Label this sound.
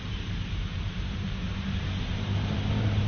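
diesel locomotive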